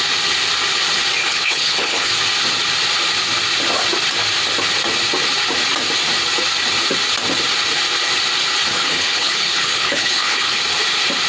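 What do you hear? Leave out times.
Pork pieces sizzling steadily in hot oil in a wok, with an occasional light tap or scrape of a metal spoon as they are stirred.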